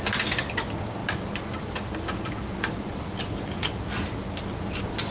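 Light, irregular metallic ticks: a thin feeler gauge blade tapping and catching against a machinist's straight edge laid across a cylinder block deck, probed along its edge for a gap. A quick cluster of ticks near the start, then single ticks about every second.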